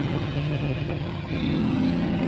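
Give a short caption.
Dirt bike engine ridden close to the microphone, revving up and dropping back again and again as the throttle is opened and closed.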